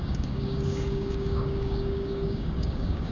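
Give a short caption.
Steady low outdoor rumble on an open boat.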